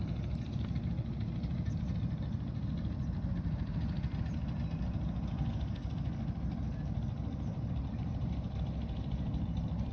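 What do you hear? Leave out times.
Wind buffeting the microphone: a steady low rumble with irregular flutter.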